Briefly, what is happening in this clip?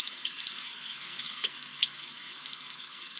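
Small stone water feature trickling and dripping into a shallow basin: a faint, steady patter of drops.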